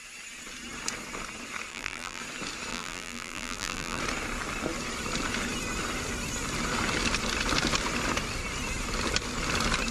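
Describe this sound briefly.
Mountain bike rolling along a rocky dirt trail: continuous tyre and wind noise with frequent clicks and rattles from the bike over rough ground.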